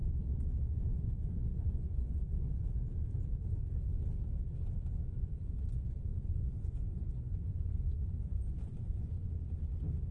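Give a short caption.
Cabin noise of an Airbus A330 airliner.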